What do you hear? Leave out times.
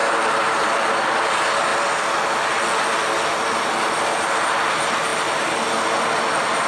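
PZL M28 Bryza twin turboprops running as the aircraft taxis.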